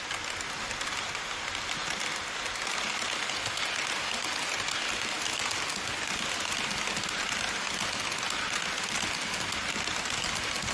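HO-scale model trains running on plastic sectional track close to a track-level camera: a steady rattle of wheels and running gear with many rapid clicks at the rail joints, growing louder about two and a half to three and a half seconds in.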